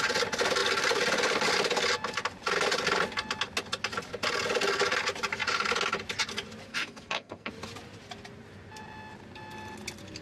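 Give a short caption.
Hand tools working a wooden board on a workbench.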